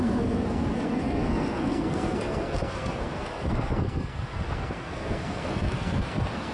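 Wind buffeting the camera's microphone: a steady low rumble, with louder gusts about halfway through and again near the end.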